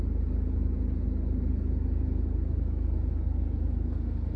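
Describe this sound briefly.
A car engine idling steadily as a low, even hum, with a few faint clicks.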